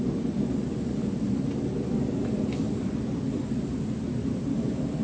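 A steady low rumble, loud and unbroken, with a faint tick near the middle.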